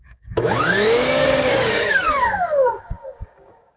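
Hitachi compound miter saw motor whining up to speed and the blade cutting through a wooden board at a 45-degree angle, then a falling whine as the motor winds down about three seconds in.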